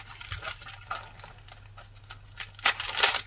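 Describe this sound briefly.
Thin clear plastic bag crinkling as hands open it and pull a plastic model-kit sprue out of it: irregular rustling with a few sharper crackles.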